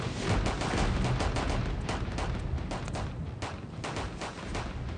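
Volley of pistol shots from a line of several shooters firing at once, many sharp cracks overlapping in quick, uneven succession.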